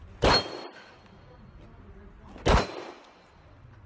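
Two pistol shots, about two seconds apart, the first about half a second in; each crack is followed by a short high ringing.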